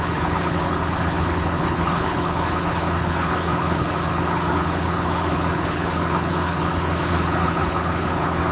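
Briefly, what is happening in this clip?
Skid steer engine running at a steady speed, heard from the operator's seat, powering a hydraulic auger as it bores into dirt.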